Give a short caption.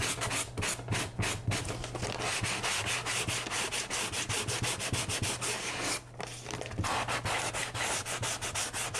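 A sanding sponge is rubbed in rapid back-and-forth strokes along the paper-covered edge of a board, with a few short pauses. It is sanding the glued brown paper down flush with the edge.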